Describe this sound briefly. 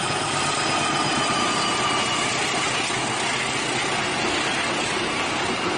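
CC206 diesel-electric locomotive hauling a container freight train through a station at speed.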